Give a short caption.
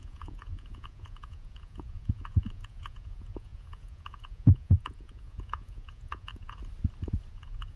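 Underwater sound picked up by a diver's camera: a steady low rumble with irregular sharp clicks and knocks.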